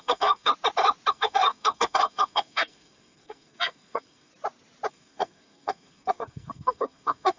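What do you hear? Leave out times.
Alectoris partridge calling with fast, repeated clucking notes. A few separate notes come first.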